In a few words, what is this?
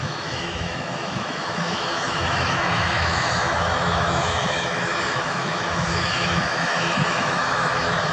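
turboprop airliner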